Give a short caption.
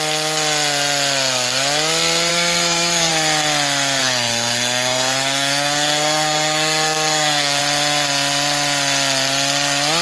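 Stihl MS260 two-stroke chainsaw at full throttle cutting through oak logs, its pitch dipping briefly each time the chain bites under load.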